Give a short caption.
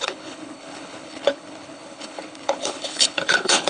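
Handling noises from gloved hands working a plastic oil bottle and a plastic measuring jug: scattered clicks and knocks.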